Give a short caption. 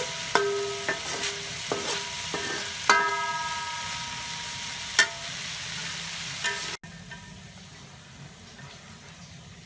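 Pork and julienned ginger sizzling in a metal wok while a metal spatula scrapes and knocks against the pan, each strike leaving a brief metallic ring.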